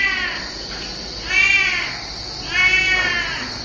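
A cat meowing repeatedly: three long meows, each rising and then falling in pitch, a little over a second apart.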